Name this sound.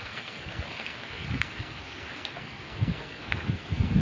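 frying food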